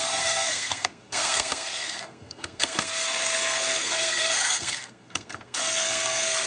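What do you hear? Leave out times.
Coleman 2.4-volt FlashCell cordless screwdriver driving small screws into a laptop's plastic bottom shell.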